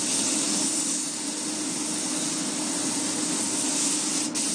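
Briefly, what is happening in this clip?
Gravity-feed paint spray gun hissing steadily as it sprays clear coat onto a car fender.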